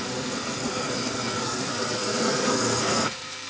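Milling machine motor running with a steady hum, cutting off suddenly about two and a half seconds in.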